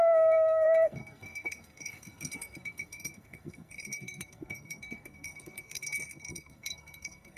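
A beagle gives one long, drawn-out bay of about a second, dipping slightly in pitch as it begins and then holding steady. It is a hound giving voice while running a track.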